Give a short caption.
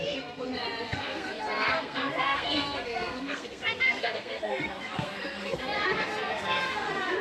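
Several voices talking over one another in continuous overlapping chatter.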